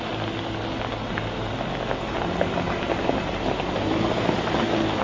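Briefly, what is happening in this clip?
Jeep Wrangler rolling slowly over gravel.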